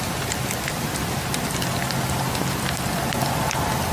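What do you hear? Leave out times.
Wood campfire burning with a steady soft hiss and scattered sharp crackles and pops.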